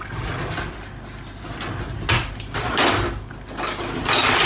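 A few short scraping, rustling kitchen-handling noises, with the loudest and longest near the end.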